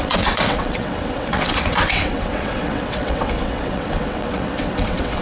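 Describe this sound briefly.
Computer keyboard keystrokes.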